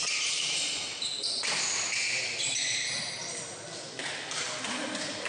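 Badminton rally: sharp racket strikes on the shuttlecock about every second and a half, with sneakers squeaking on the court floor between them.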